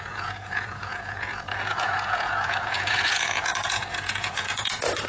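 Marbles rolling around a plastic funnel with a steady rolling whir. About halfway through they drop out and clatter down plastic track pieces in a quick run of sharp clicks.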